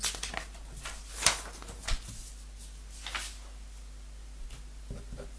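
Paper sheets rustling and being handled as an exam paper's pages are turned over on a desk, with several crisp swishes and one sharp bump near the middle. A steady low hum runs underneath.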